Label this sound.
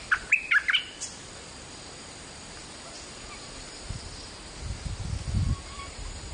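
bulbul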